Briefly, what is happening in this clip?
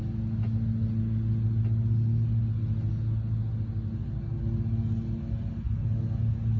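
An engine idling steadily nearby, a constant low hum with no revving.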